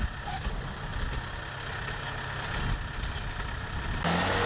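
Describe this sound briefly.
Kubota rice combine harvester's diesel engine running steadily.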